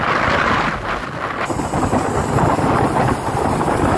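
Wind buffeting the camera microphone of a bicycle coasting downhill: a rough, fluttering rumble with hiss, with a sudden change in the hiss about one and a half seconds in.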